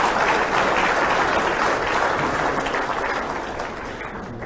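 Audience applauding: dense clapping that slowly fades toward the end.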